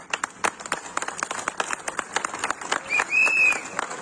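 Crowd applauding with many irregular claps. Near the end a short high whistle is followed by a longer one, the loudest sound.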